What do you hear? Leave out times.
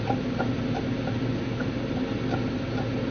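Garlic being chopped with a large kitchen knife on a wooden cutting board: rapid, uneven knocks of the blade through the cloves onto the board, over a steady low hum.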